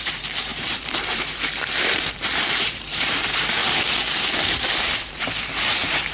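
Thin clear plastic wrapping crinkling in irregular bursts as hands pull it off a roll of green floral tape; the rustling is loudest in the middle.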